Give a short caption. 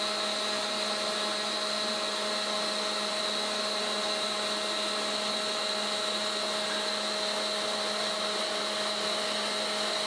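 Hydraulic winch running on a test bench, its hydraulic motor and the stand's pump giving a steady hum with a high whine, unchanged throughout.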